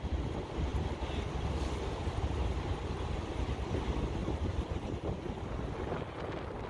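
Steady low rumbling noise of a semi-truck cab burning fully engulfed in flames, mixed with wind buffeting the microphone.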